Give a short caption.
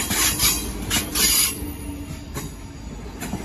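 SBB double-deck electric train rolling slowly through a station, its wheels screeching against the rails in repeated bursts over a low running rumble.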